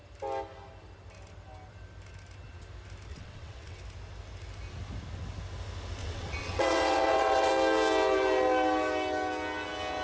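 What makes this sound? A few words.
freight train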